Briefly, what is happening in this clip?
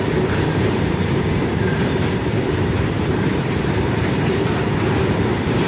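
A long freight train of open goods wagons passing close by at speed: a steady loud rumble and rattle of wheels running over the rails.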